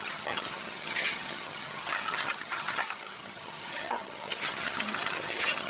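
Boiled eggs being rinsed by hand in water in a metal bowl: water sloshing, with irregular light clicks and knocks as the eggshells hit each other and the bowl.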